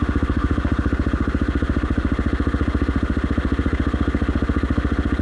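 Dirt bike engine idling at a standstill, a steady even putter of about ten beats a second.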